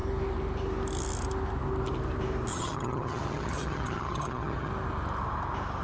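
Wind buffeting the microphone: a steady low rumble, with a faint steady hum that fades out about five seconds in.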